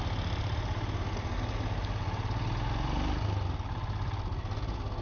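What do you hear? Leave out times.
Royal Enfield Himalayan's single-cylinder engine running, mixed with street traffic.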